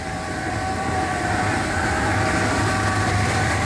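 Small wheels of a pull-along plastic shopping basket rolling over a tiled floor, a rumble that slowly grows louder, over a steady hum with a few faint steady tones.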